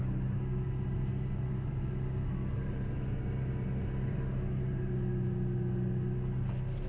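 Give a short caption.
John Deere 6115R tractor engine heard from inside the cab, running steadily under load while pulling a seed drill.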